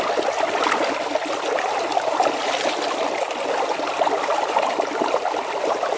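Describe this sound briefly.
Steady running water of a stream, trickling and splashing.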